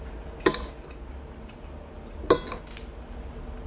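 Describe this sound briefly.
Metal spoon clinking and scraping against a plate as food is scooped up.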